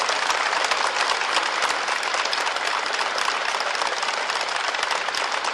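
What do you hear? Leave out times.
Theatre audience applauding a live opera performance at its close.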